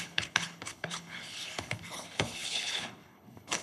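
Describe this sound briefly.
Metal spoon scraping and tapping against a ceramic plate while mixing flour, chilli powder and salt, with sharp clicks of the spoon on the plate among the scratchy stirring.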